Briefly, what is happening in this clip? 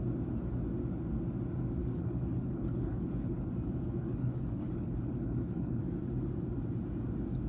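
Steady low cabin rumble of a Boeing 737-900ER in descent, airflow and CFM56-7B engine noise heard from inside the passenger cabin, with a few faint clicks or rattles.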